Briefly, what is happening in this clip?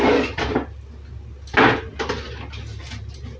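Plastic cling film pulled off a roll and stretched over a metal sheet pan, in a run of crinkling, rustling bursts.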